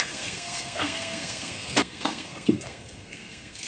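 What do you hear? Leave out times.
Cooking utensils being handled: scattered sharp clinks and knocks of a metal pan and spice containers.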